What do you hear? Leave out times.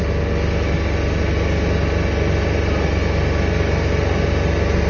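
A van's engine idling steadily: a continuous low hum with several steady tones above it, unchanging throughout.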